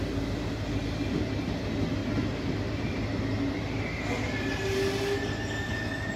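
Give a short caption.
Regional passenger train's coaches rolling past at close range with a steady low rumble.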